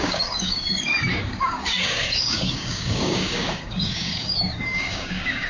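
Gulls and sea lions calling: many short, high squealing calls, some rising or falling in pitch, come at irregular moments over a low rumble of wind and water.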